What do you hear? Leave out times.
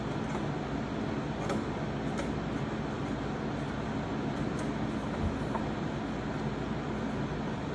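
Steady fan hum, with a few faint light taps and clicks scattered through it as a thin wooden rail is fitted against plywood frames.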